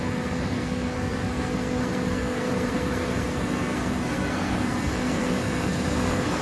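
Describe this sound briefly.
Horizontal hydraulic baler running.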